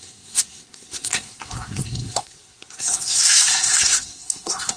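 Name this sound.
insects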